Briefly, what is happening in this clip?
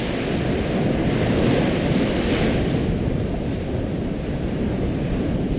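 Ocean waves breaking and washing on a shore.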